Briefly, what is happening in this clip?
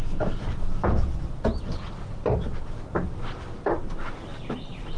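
Footsteps on wooden floorboards.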